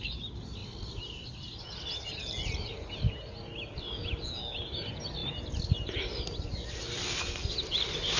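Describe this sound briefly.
Small birds chirping and singing in many short, rapid calls over a low rumble of wind on the microphone.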